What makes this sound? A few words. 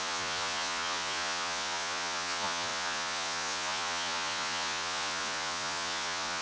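rain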